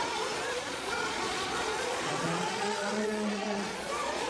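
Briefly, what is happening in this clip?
Several nitro-powered 1/8-scale RC buggy engines racing at once, their high-pitched whines overlapping and constantly rising and falling in pitch as the cars accelerate and brake around the track.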